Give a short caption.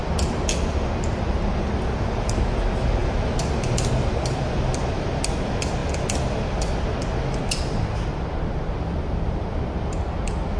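Balisong (butterfly knife) being flipped by hand: irregular runs of sharp metallic clicks and clacks as the handles swing and knock together, over a steady low rumble.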